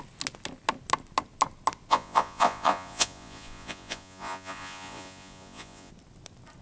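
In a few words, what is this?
wood chopping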